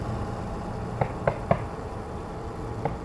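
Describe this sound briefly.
Electric motor of a Harbor Freight Neptune RC boat running.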